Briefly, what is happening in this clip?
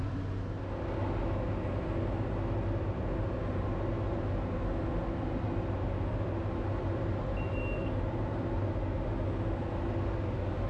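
Tractor engine running steadily, heard from inside the cab as the tractor drives across the stubble.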